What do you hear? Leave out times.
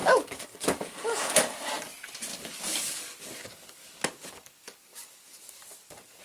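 Handling noise from a plastic tub lid and a cardboard shoebox being moved and opened: knocks, scrapes and rustles.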